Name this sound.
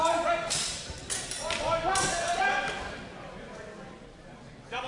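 swords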